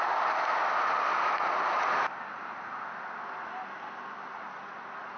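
Loud, steady outdoor background noise, a hiss like wind or passing traffic, that cuts off abruptly about two seconds in. A much quieter, even outdoor background follows.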